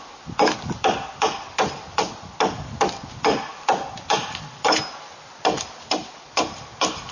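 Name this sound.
hatchet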